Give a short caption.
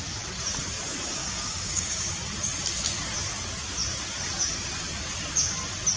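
Small birds chirping.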